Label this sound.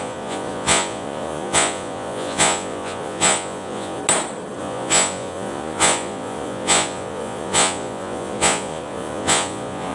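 hammer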